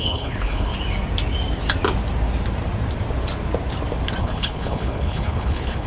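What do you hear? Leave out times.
Steady high-pitched insect drone, with short bird chirps now and then and a few small clicks of people eating from meal boxes with spoons.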